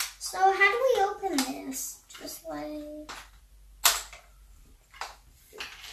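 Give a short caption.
A child's voice making play sounds, some of them held on a steady pitch.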